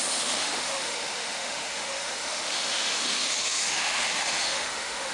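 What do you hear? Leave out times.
Hornby model trains, a Class 43 HST and a Class 390 Pendolino, running round a layout.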